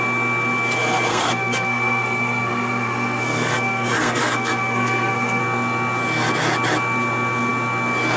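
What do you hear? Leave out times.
Benchtop drill press motor running steadily with a hum and a high whine, its bit boring into a pine strip and plywood in several short bursts of cutting noise.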